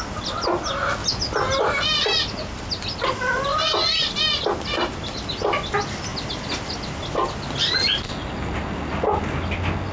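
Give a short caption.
Young chicks peeping in short, high, wavering chirps scattered throughout, with a domestic hen clucking in lower notes among them.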